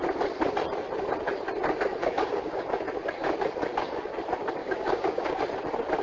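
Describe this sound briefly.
Train running.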